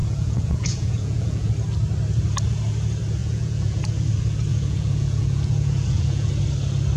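Steady low rumble, like a motor running nearby, with a short high chirp about half a second in and a sharp click about two and a half seconds in.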